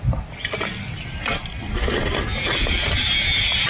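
Scattered scrapes and clicks of soil being worked in a planting hole, then a steady high buzz sets in about two and a half seconds in.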